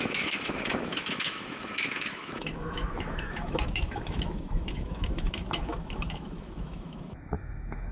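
Rattling and clicking from a bicycle being ridden over a boardwalk. The clicks thin out as the camera is handled, and there is one sharp knock about seven seconds in and a brief low hum near the end.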